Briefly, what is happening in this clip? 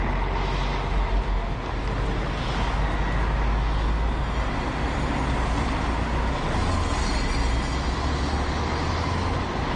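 Scania diesel engine of a Busscar Panorámico DD double-decker coach running at low speed as the coach moves slowly past and away, a steady low rumble.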